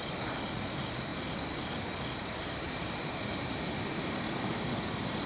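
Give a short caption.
Night insects chorusing in one steady high-pitched drone over a constant background hiss.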